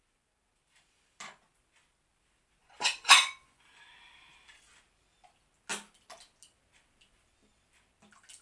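A metal ladle clinking against a stainless steel pot and ceramic soup bowls as soup is served, with two louder clinks close together about two and a half seconds in. Soup is then poured softly from the ladle into a bowl, and a few more light clinks follow.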